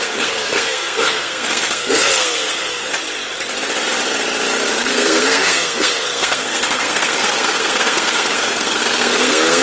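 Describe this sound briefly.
KTM EXC 125 two-stroke single-cylinder engine ridden at low revs on a motorcycle, with a handful of short throttle blips whose pitch rises and falls back.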